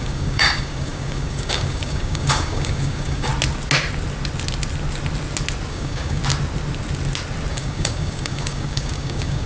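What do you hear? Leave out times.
Irregular clicks and taps of kitchen utensils and cookware over a steady low hum.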